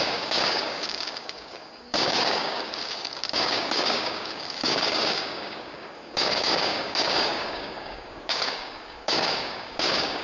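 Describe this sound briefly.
Aerial fireworks display.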